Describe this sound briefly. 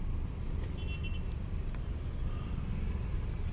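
City traffic heard from inside a car waiting at a junction: a steady low engine and road rumble.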